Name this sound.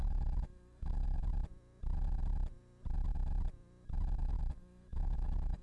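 buzz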